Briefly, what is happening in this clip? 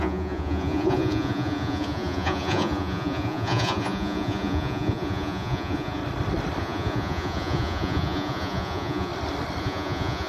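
Diesel engines of an excavator and a Massey Ferguson tractor running steadily while the excavator loads soil into the tractor's trolley.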